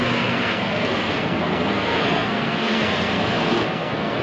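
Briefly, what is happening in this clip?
Heavy city street traffic: many car engines running and passing in a dense, shifting din.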